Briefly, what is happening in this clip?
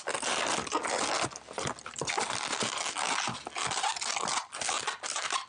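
Yellow 260 latex modelling balloon squeaking and rubbing as it is twisted and worked into small bubbles, an unbroken run of irregular squeaks and rubs with brief pauses between twists.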